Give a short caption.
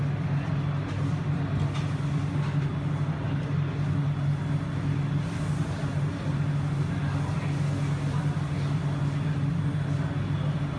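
A steady low mechanical hum that does not change.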